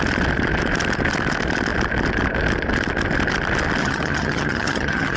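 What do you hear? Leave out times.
Mountain bike ridden fast down a dirt forest trail: a constant rough rumble of tyres on dirt, thick with small knocks and rattles from the bike, mixed with wind noise on the action-camera microphone.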